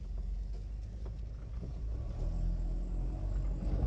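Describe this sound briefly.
Off-road 4x4's engine running as the vehicle drives a rough trail, the engine sound swelling and easing with the terrain.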